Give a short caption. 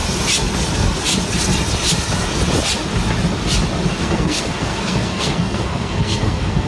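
A steam-hauled goods train rumbles past close by.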